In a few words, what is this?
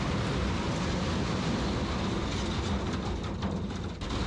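machine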